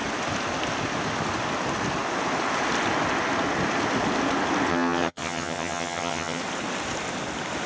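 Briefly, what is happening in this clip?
Acidic hot spring pool churning and splashing: a steady rush of agitated water.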